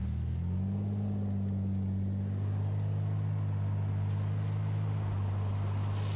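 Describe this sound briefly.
Car engine and road noise heard from inside the cabin while driving.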